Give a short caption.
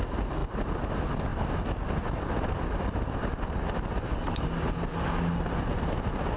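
Exhaust of a 2013 Audi A3 8V 2.0 TDI four-cylinder diesel with a Stage 1 tune and sport exhaust, heard right at the tailpipes while driving, over a steady low rumble of road and wind noise.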